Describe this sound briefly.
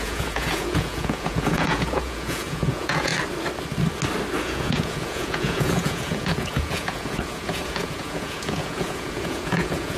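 Screwdriver backing screws out of the exit sign's housing: scattered small clicks and scrapes at irregular intervals.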